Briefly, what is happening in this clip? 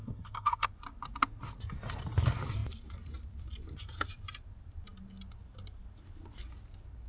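Wiring harness, cables and plastic connectors being handled: scattered clicks, taps and light rattles at irregular intervals, over a low steady rumble.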